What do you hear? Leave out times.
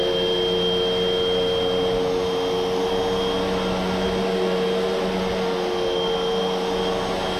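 Hoover upright vacuum cleaner running steadily as it is pushed over carpet: a constant motor hum with a thin high whistle above it.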